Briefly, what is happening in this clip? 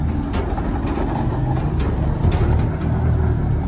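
Pickup truck engine running with a steady low rumble.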